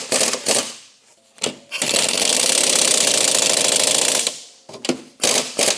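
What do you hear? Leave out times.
Pneumatic impact wrench hammering on a snowmobile's rear suspension mounting bolt to break it loose. A few short trigger bursts.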